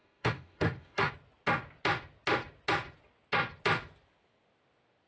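Hammer driving a nail into a board-lined wooden wall: one light tap, then about nine sharp blows at two to three a second, stopping about three and a half seconds in.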